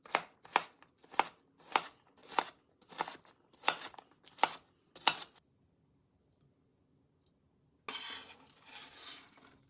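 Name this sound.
chopping and frying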